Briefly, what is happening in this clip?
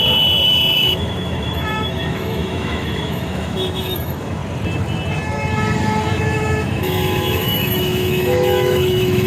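Vehicle horns honking again and again over steady road-traffic noise.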